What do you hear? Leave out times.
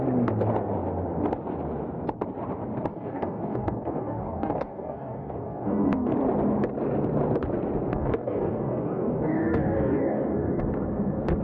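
Indoor ball game in a sports hall: an echoing din of play with many sharp knocks and pops, and a few shouts from the players.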